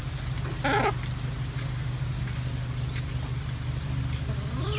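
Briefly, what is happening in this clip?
Chickens clucking as they feed.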